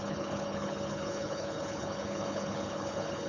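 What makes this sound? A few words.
washing machine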